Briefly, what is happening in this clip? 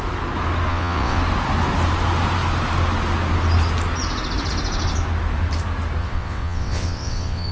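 Garden ambience.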